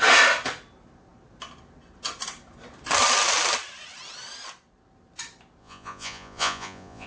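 Milwaukee Fuel cordless impact backing out quarter-inch bolts from an aluminium sprint car wheel, run in two longer bursts with a falling whine as the motor spins down after each, plus several short trigger blips. The tool is struggling on a low battery.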